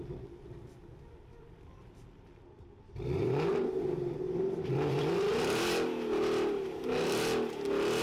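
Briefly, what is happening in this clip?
Ford Mustang doing a burnout.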